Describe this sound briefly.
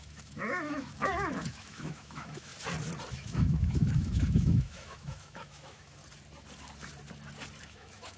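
Puppies playing and roughhousing on grass.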